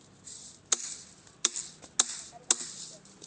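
Four sharp knocks or slaps in quick succession, the first about half a second in and the rest coming a little over half a second apart.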